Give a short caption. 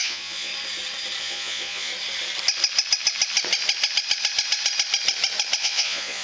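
Battery-powered plush walking toy dog's small motor and gears running.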